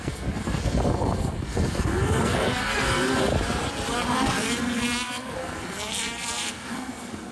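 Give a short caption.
Several vintage two-stroke snowmobiles racing, their engines revving hard, with pitch sweeping up and down as they pass.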